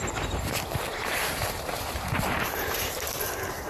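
Footsteps on dry grass and twigs: a few scattered, irregular crunching steps.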